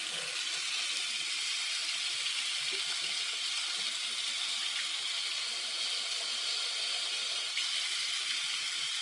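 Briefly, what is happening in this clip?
Tap water running steadily from a faucet into a sink and splashing over a rifle magazine held in the stream.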